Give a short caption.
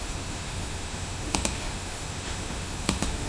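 Computer mouse buttons clicking.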